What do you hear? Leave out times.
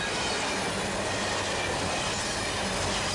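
Loram rail grinder train approaching at about 60 mph, its rumble growing steadily louder.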